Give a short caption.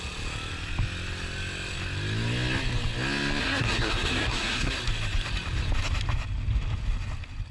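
Honda TRX 90 quad's small single-cylinder four-stroke engine running under a rider.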